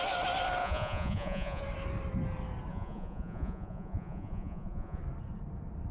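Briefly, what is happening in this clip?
Radio-controlled speed-run car driven by three brushless electric motors on 8S batteries making a high-speed pass.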